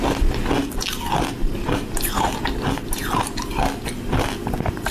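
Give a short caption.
Crushed green matcha ice being bitten and chewed close to a clip-on microphone: a dense, unbroken run of crisp crunches and crackles.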